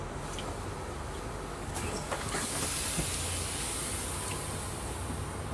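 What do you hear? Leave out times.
Intercity coach bus engine idling, heard from inside the cabin as a steady low rumble.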